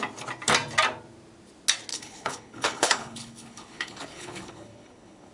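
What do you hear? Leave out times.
Irregular clicks, knocks and clattering as circuit boards, ribbon-cable connectors and the sheet-metal cabinet of a key telephone system are handled.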